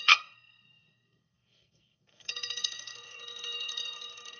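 A 1964 Big Ben wind-up alarm clock's bell ringing. There is a sharp clack just after the start and the ring dies away within a second. After about a second and a half of quiet, the hammer rattles against the bell again for about three seconds.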